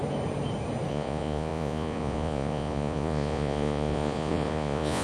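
E4 series double-deck Shinkansen standing at the platform, its onboard equipment giving a steady low rumble and hum, with a brief hiss about five seconds in.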